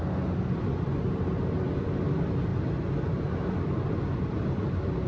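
Porsche 911 Turbo S (992) cruising at motorway speed in Sport Plus mode, heard from inside the cabin: a steady drone from its twin-turbo flat-six engine mixed with tyre and road noise.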